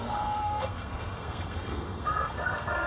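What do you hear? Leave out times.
Chickens calling.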